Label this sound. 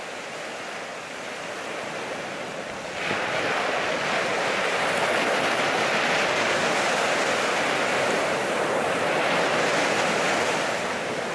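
waves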